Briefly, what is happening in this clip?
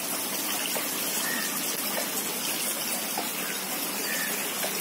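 Steady trickle of running water, with a few faint short bird chirps.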